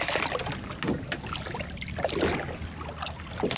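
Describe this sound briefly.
Irregular knocks, clicks and clatter of handling on a small fishing boat while a small shark is unhooked for release, over steady wind and water noise.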